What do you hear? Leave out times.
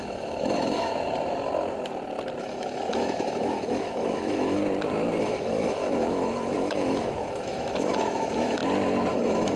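Dirt bike engine revving up and down as the bike is ridden along a wooded trail, heard from the rider's helmet camera.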